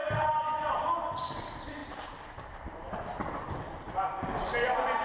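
Indoor football in a sports hall: players' drawn-out shouted calls, a ball thud just under half a second in, and a couple of short high squeaks from shoes on the hall floor, all with the hall's echo.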